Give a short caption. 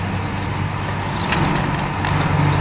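Road traffic: vehicles passing one after another, each swelling and fading.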